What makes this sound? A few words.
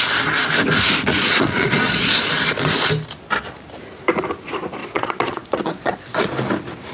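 hand rubbing wood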